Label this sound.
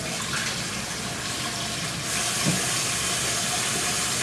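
kitchen tap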